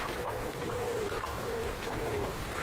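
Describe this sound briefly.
Several short bursts of sharp clicks and splashes from wading and line handling in shallow river water.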